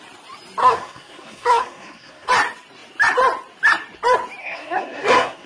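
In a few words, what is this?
dog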